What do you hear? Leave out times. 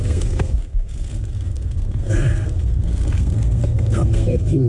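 Hands rummaging through rubbish in a dumpster, with plastic bags, cardboard and packing foam rustling and crinkling in frequent short clicks and knocks, all over a steady low hum.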